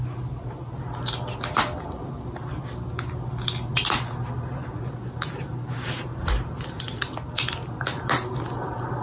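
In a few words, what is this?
speed cube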